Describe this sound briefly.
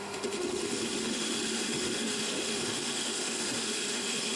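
Metal lathe spindle running at just under 700 RPM while a turning tool cuts a cast-iron bar.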